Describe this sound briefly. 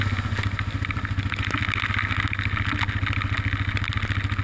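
ATV engine running under way as the quad rides through shallow floodwater, with water splashing and spraying around the machine and many small clicks and knocks.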